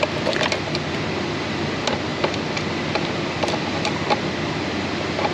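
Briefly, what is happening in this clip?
Scattered light metallic clicks and taps, about a dozen at uneven intervals, as a bolt and tool are fished by hand toward a throttle body bolt hole. A steady hum runs underneath.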